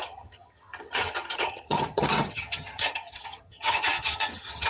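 Galvanized sheet-metal rabbit hutch door being unlatched and pulled open: an irregular run of metal clanks, rattles and short scrapes.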